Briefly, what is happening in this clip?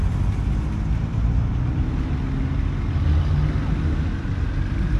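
Car engines running as traffic goes round a roundabout.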